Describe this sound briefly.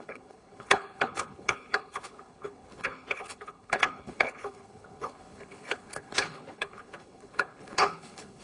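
Irregular sharp metal clicks of a 10 mm open-end wrench being set on and swung against a brake line fitting, unscrewing it from a rear brake hose a short turn at a time.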